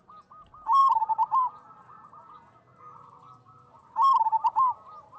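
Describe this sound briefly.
Zebra dove (perkutut) cooing.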